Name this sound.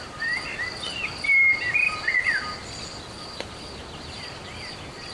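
songbird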